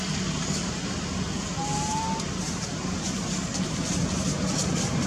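A steady low background rumble, with one short, thin, slightly rising whistle about one and a half seconds in.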